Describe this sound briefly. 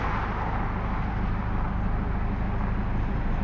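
Bus heard from inside while driving: the engine runs under steady road and tyre noise, with swells of passing traffic.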